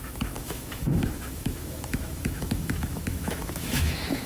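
Stylus tapping and scratching on a tablet screen during handwriting: faint, irregular light clicks.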